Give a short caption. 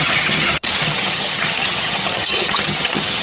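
Steady rain pattering on wet ground.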